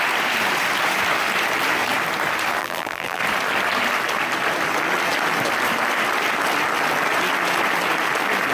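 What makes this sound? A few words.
applause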